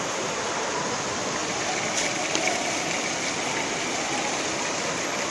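Steady, even rushing of Tinago Falls waterfall, with a few faint clicks.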